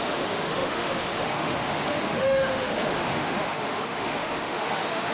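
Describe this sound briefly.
Steady, loud rushing noise, even throughout.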